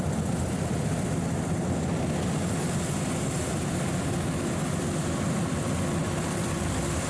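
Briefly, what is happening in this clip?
Kubota DC-105X rice combine harvester running loud and steady while cutting.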